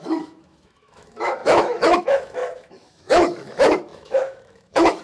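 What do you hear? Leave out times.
Several bullmastiffs barking loudly and repeatedly, in single barks and quick runs of barks with short pauses between.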